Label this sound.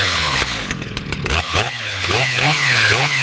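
chainsaw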